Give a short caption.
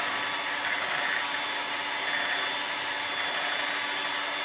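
Electric hand mixer running steadily, its beaters whisking eggs until fluffy in a glass bowl.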